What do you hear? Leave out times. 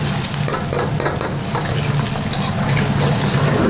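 Raw eggs frying in hot oil in a wok, crackling and sizzling as they are broken up and stirred with a metal ladle, with scattered clicks of the ladle on the pan.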